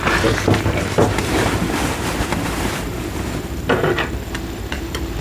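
Small cardboard toy box being handled and worked open, with a few short sharp taps and rustles in the first second or so and again about four seconds in.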